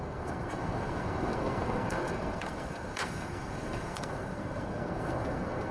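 Chevrolet Suburban running with a steady rumble, with a few sharp clicks and knocks over it, the loudest a little over two and a half seconds in.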